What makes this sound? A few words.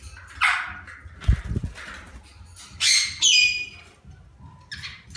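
cockatiel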